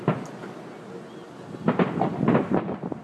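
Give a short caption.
Aerial fireworks shells bursting.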